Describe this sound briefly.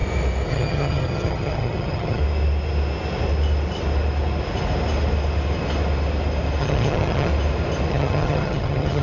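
Freight train crossing a steel girder bridge: a lashup of EMD GP-series diesel locomotives passes first.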